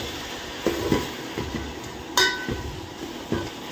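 Metal spoon scraping and knocking against a metal pot while stirring chicken pieces with yogurt, with one sharper ringing clink about halfway through.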